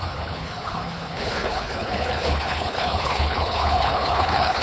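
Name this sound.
toy train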